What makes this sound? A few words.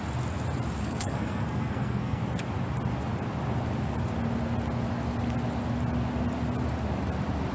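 traffic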